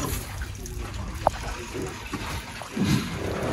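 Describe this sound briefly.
Elephants drinking at a waterhole: water trickling and splashing from their trunks, with scattered knocks and rustles of the animals moving.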